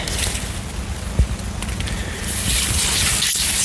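Corn leaves rustling and brushing against the camera and body as a person pushes between the stalks, picking up about two and a half seconds in with a few sharp crackles.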